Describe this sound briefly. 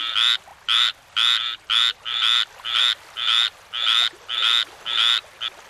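Cattle mooing: four long, deep calls.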